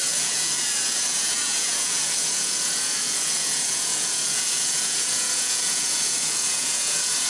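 Laser engraver with a scanning head engraving a workpiece: a loud, steady, scratchy hiss as the beam burns away the surface, with faint sliding tones over it.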